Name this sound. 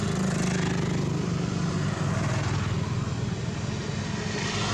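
road traffic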